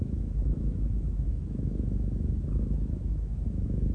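Domestic cat purring close to the microphone, a steady low rumble.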